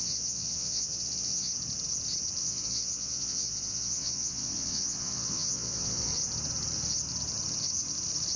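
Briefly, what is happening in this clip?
Large brown cicada (aburazemi, Graptopsaltria nigrofuscata) singing.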